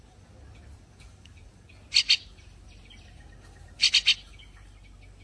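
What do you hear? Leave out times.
Fledgling mynas giving short, sharp begging calls in quick clusters of one to three, with pauses between.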